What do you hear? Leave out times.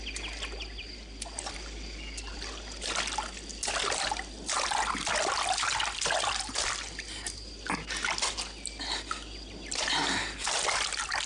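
Pond water splashing and sloshing as a man wades and is hauled out onto the bank.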